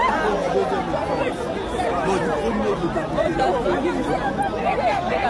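A dense crowd chattering: many voices talking over one another at once, loud and close, with no single speaker standing out.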